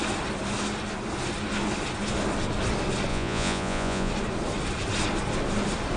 Soundscapes > Urban
NEG Micon power generating windmill turning
This is the sound produced by a NEG Micon power-generating windmill. The wind speed at the time of the recording on the Beaufort wind scale was 4Bft (moderate breeze, 20-28 km or 13-18miles) with gusts up to 6Bft (strong breeze, 38-49km or 25-31 miles). Field-recording.
energy, generating, NEG-Micon, power, renewable, source, wind, windmill